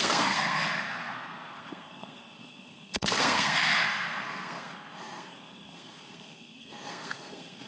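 Two rifle shots from a 300 AAC Blackout about three seconds apart, each followed by a long rolling echo that fades over a couple of seconds; a hog is shot and killed.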